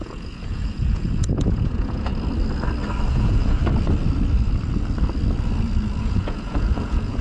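Mountain bike riding a dirt trail: a steady rushing of tyres and air, with sharp rattles and knocks from the bike over bumps several times.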